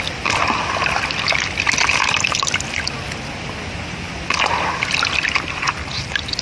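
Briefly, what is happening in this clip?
Hands sloshing and squeezing shredded vegetables in a plastic bowl of water, with water splashing and dripping back in irregular bursts.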